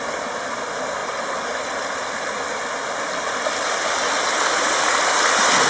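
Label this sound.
stream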